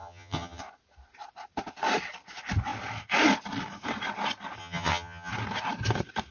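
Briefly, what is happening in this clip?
Cardboard carton and a paper leaflet being handled.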